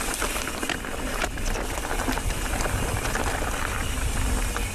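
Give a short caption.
Ibis Ripmo v2 mountain bike rattling and clattering down rocky trail.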